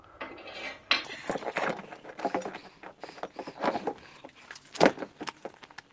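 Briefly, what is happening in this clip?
Handling noise from a metal barn door track being held up and shifted against a wall: scattered light clicks, taps and rustles.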